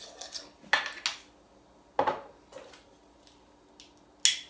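Metal screw lid being worked off a small glass jar candle and set down on a tabletop: a brief rustle, then several sharp clicks and clinks of metal on glass and table, the loudest about one, two and four seconds in.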